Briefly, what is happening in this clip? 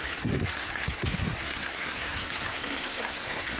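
Heavy rain pouring onto the street and pavement, a steady dense hiss.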